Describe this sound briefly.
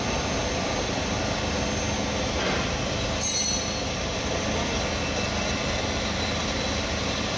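Cordless 3-in-1 impact wrench/driver working on a bolt in a steel machine: a steady mechanical noise broken by a few sharp knocks.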